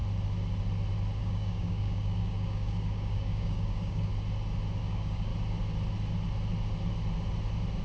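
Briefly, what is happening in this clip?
Cessna 172's piston engine and propeller droning steadily in cruise, heard inside the cabin, with no change in power.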